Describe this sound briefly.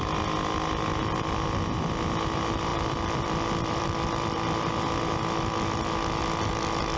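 Champ kart engine running hard at racing speed, heard onboard from the kart's roll cage.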